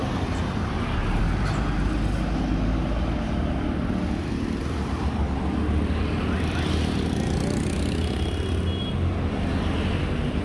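Large diesel coach engine running close by, with road traffic around it.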